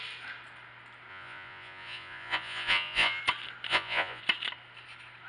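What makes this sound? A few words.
air rifle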